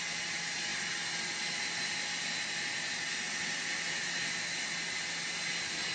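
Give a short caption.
A 1995 Busellato Supereasy CNC router running: a steady, loud rushing whir of machinery.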